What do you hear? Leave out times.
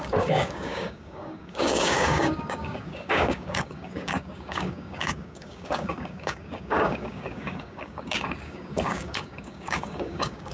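Close-miked eating sounds of a person chewing pork fry and rice: a steady run of irregular wet mouth clicks and smacks, with louder clusters now and then.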